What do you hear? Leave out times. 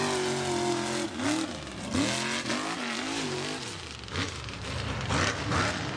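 Mega truck's big engine revving hard on an off-road obstacle course.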